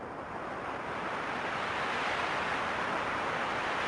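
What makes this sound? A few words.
noise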